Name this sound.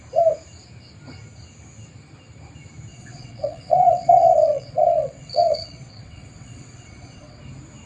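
dove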